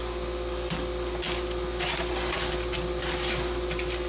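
Silicone spatula scraping and tapping on a metal sheet pan while roasted small potatoes and garlic are tossed in olive oil: irregular clicks and short scrapes, several a second in places.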